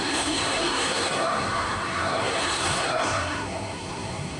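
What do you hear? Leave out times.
Mini wood lathe turning a wooden blank: the motor runs steadily while the cutting tool shaves the spinning wood.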